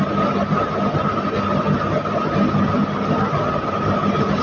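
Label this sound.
room tone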